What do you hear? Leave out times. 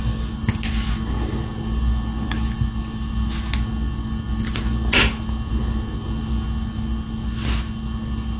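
Scattered small clicks and taps from a diamond painting drill pen picking up resin drills from a tray and pressing them onto the canvas, at an uneven pace.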